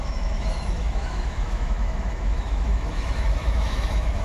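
Steady low rumble of a motor vehicle, with an even wash of road noise.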